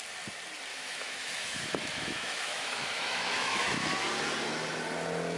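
A car drives slowly through deep snow towards the listener. The hiss of its tyres and engine grows louder, and its steady engine hum becomes clear near the end. A single sharp knock comes about one and a half seconds in.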